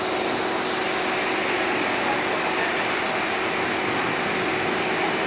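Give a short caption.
Steady machine hum and rush of air from a motor-driven fan or blower, carrying a few steady tones.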